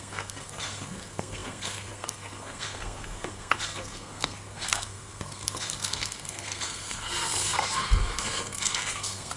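A person chewing and biting into air-fried food close to the microphone, with faint small crunches and mouth clicks. The sound grows busier near the end, with a low thump about seven and a half seconds in.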